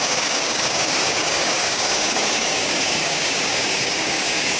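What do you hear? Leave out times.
A roughly 20-metre waterfall pouring into its plunge pool: a steady rush of falling water.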